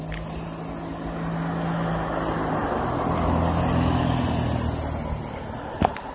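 A car driving past on the street, its engine and tyre noise building to a peak about three and a half seconds in and then fading away. A single sharp click comes near the end.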